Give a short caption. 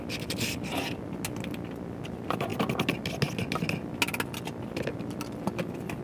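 Workbench handling noise: tools and guitar parts being picked up, set down and slid across the bench, giving scattered scrapes, clicks and light knocks that come in busy clusters.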